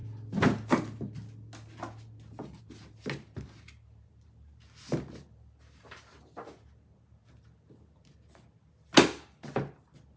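Books being handled and set onto the shelves of a white cube bookshelf: a series of irregular knocks and thuds as books slide in and bump the shelves, the loudest about nine seconds in.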